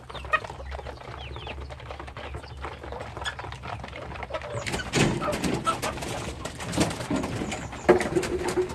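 A flock of chickens clucking and making low murmuring calls as they crowd around a feeder to eat. The calls and scuffling grow busier and louder about halfway through.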